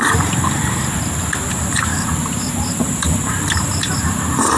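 Close-miked eating from a metal pan: a few sharp clicks of a fork and spoon against the pan and two short mouth noises of chewing, one just after the start and one near the end. A steady high insect drone runs underneath.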